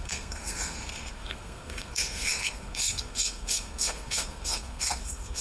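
Metal flashlight tail cap being screwed onto the body: a click, a sharper click, then a run of short scraping strokes of the threads, about three a second.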